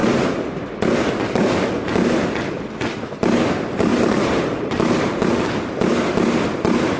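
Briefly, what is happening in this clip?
A 100-shot, 25 mm compound firework cake firing: shots launching and bursting in quick succession, one after another without a break.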